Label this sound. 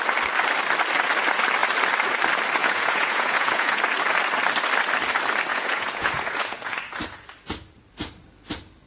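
applause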